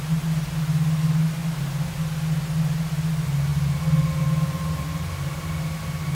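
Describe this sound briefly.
Steady low hum over faint hiss, with a faint thin whine above it.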